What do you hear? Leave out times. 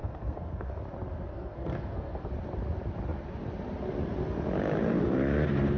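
Road traffic noise from a moving taxi.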